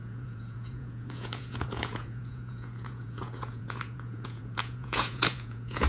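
Plastic coin bags crinkling and tearing as a knife blade slices them open, in short crackles and rips that grow louder near the end. A steady low hum runs underneath.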